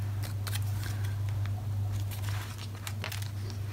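Paper being handled on a journal page: faint scattered rustles and light clicks as a paper leaf cutout is moved and a flip page is lifted, over a steady low hum.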